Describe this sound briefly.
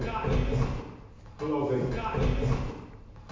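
A short snippet of recorded dialogue with reverb, replayed in a loop.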